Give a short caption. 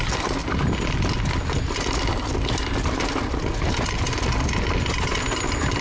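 Mountain bike riding fast down a loose dirt trail: tyres rolling over dirt and wind rumbling on the rider's camera microphone, with frequent rattles and knocks from the bike over bumps.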